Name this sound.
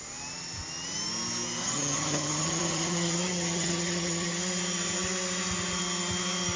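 tricopter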